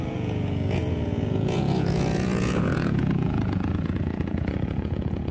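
Dirt bike and quad ATV engines passing close by. An engine revs up about one and a half seconds in and is loudest for a second or so, then drops back to a quicker, even idle-like running as the dirt bike slows and pulls up.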